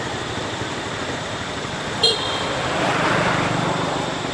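Steady outdoor background noise, with one short, sharp, high-pitched toot about two seconds in and a swell of low rumbling, traffic-like noise just after it.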